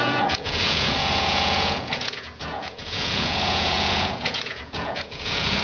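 Brother BAS-342GXL programmable pattern sewing machine stitching at speed, with two short breaks in the run, marked by sharp clicks, about one and a half seconds in and again about four and a half seconds in.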